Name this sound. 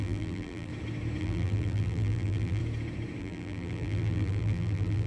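bus engine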